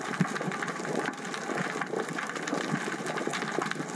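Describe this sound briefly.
Steady dense crackling and clicking heard underwater, from small rocks rolling across the sea floor in the current and tide.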